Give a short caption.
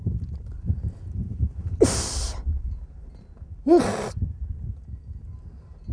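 A woman's sharp, breathy herding calls to her sheep: five short hissing calls at uneven intervals, some ending in a brief falling voice.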